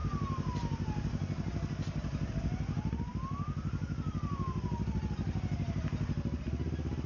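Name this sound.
police siren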